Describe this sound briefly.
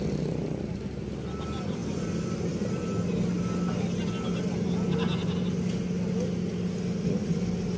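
Motor vehicle engines running with a continuous low drone, as motorcycles and other street traffic pass.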